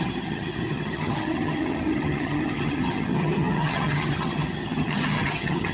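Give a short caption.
Komatsu PC78US mini excavator's diesel engine running with a steady hum.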